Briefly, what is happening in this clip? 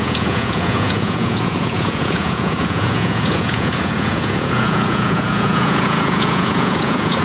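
Motorcycle engine running steadily while riding slowly over a wet, muddy and stony dirt trail, with the tyres crunching over the stones.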